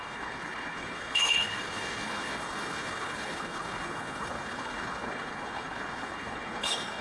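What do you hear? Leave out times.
Steady city street traffic noise with several short, high-pitched vehicle horn beeps.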